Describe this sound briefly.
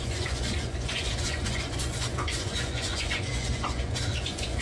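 Light scratching and pattering of ground black pepper and salt being shaken off a paper plate onto cooked spaghetti in a foil pan, with small irregular ticks throughout over a steady low hum.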